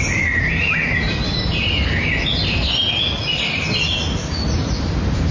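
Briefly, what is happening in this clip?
Small birds chirping on and off over a steady low background rumble.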